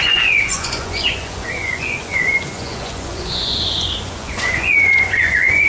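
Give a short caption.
Birds chirping and calling in short, scattered phrases.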